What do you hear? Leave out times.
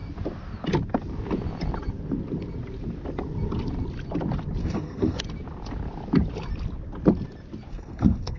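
Choppy sea water slapping and lapping against a plastic pedal kayak's hull.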